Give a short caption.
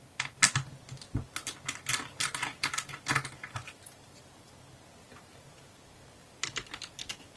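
Small Phillips screwdriver backing out the screws that hold in a laptop battery: runs of quick, light clicks, in three bursts with pauses between.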